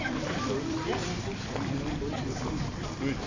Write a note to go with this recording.
I'm standing in the middle of a small green market place. People cricle round the stools of local products...